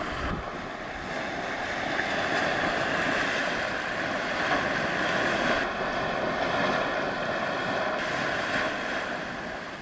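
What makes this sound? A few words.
hot spring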